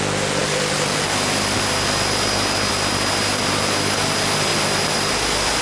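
Steady hiss of noise on a weak, long-distance TV reception's sound, with a thin, high steady whine and a low hum that fades out about half a second in.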